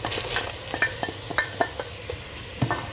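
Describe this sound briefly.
Sliced onions and garlic tipped into hot oil in a stainless steel pot, frying with a steady sizzle, while a wooden spoon scrapes and knocks against a ceramic dish several times.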